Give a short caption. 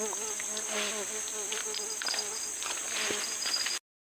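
Steady high-pitched insect chorus droning in the riverside forest.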